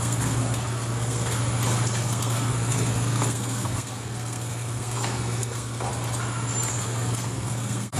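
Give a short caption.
Stainless-steel rotary inside/outside bird washer running: a steady low machine hum under a constant hiss, with a few knocks and clanks.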